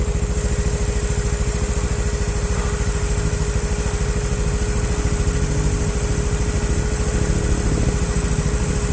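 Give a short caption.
Trial motorcycle engine revving up and down unevenly.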